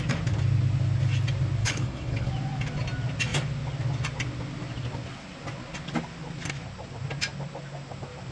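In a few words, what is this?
engine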